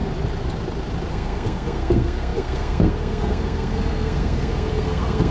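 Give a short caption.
Small vineyard tractor's engine running steadily as it drives along.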